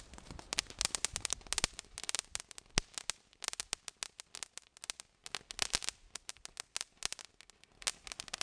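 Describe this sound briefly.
Weco Überraschungsvulkan, a small Class 2 firework fountain, burning.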